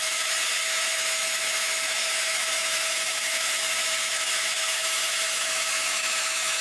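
Electric angle grinder (750 W) running at full speed with a steady whine and hiss, powered from a pure sine wave DC-to-AC inverter. Near the end it is switched off and winds down, the whine falling in pitch.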